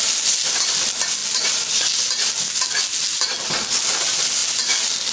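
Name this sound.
stir fry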